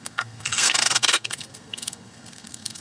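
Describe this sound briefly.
Cordless drill running in six short bursts.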